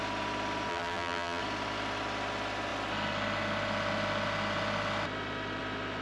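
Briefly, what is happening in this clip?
Kubota L2501 compact tractor's diesel engine running steadily, heard in several short clips that cut abruptly from one to the next.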